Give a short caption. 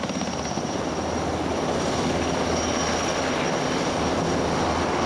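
Military helicopter's rotor and turbine engines running steadily as it hovers low and manoeuvres.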